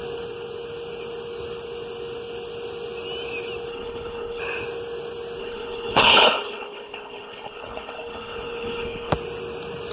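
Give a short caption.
Anderson AR-15 rifle firing .223 Remington.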